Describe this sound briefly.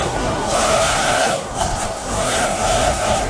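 Racing quadcopter's Emax 2205 2300 kV brushless motors and propellers whining, heard from the onboard camera, the pitch rising and falling constantly with the throttle.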